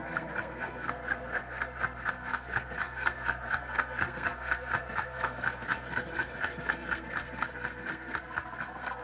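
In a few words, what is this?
mechanical drone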